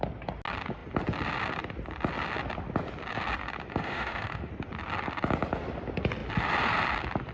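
Aerial firework shells bursting: a series of sharp bangs about a second apart, with a quick cluster of several around five seconds in. Between the bangs there is a hissing crackle, strongest near the end.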